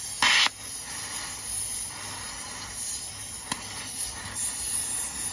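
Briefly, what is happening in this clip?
Oxy-fuel cutting torch flame hissing steadily against a truck's wheel nuts, heating them to free them.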